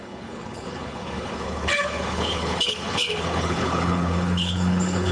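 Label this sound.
street traffic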